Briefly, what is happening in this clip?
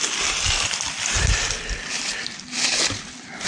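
Rustling and crackling through grass and brush as someone moves along the bank to the water's edge.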